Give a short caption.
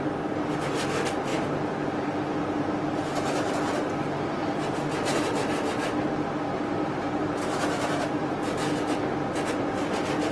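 Bristle paintbrush stroking paint onto a canvas.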